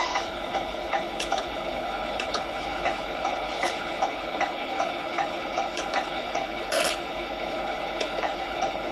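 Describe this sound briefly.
Tamiya MFC-03 sound unit playing truck sounds through the model's small speaker.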